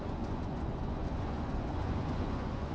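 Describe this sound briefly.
Inside the cabin of an MCI 96A3 coach at freeway speed: a steady low diesel engine drone mixed with tyre and road noise, with faint clicks and rattles throughout.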